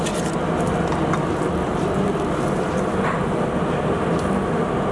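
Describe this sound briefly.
Steady rushing noise of a large pot of water boiling hard on a gas stove.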